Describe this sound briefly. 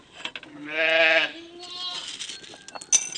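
Sheep bleating.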